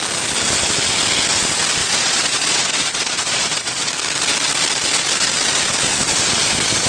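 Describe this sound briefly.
Dry-ice blasting gun firing compressed air and dry-ice pellets against wooden siding: a loud, steady hiss as it strips an old wood-glaze coat.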